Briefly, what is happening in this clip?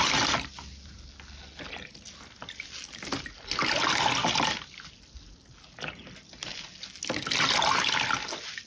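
Soaked, mushy bar soap being worked and lathered with water into thick foam.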